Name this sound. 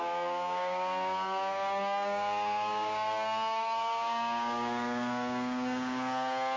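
rotary engine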